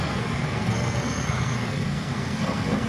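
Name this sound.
motorcycles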